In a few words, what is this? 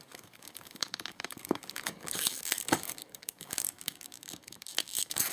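plastic packaging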